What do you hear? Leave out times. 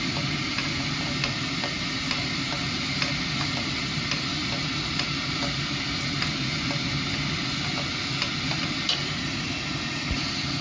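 Shredded red cabbage and egg sizzling in an oiled frying pan while a wooden spoon stirs them, with scattered light knocks of the spoon against the pan.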